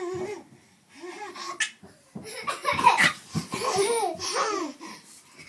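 Small children laughing: a string of short baby laughs and giggles, loudest in the middle.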